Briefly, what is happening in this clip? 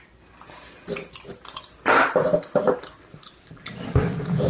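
A person chewing and crunching food close to the microphone: irregular sharp crunches and mouth noises with short pauses between them.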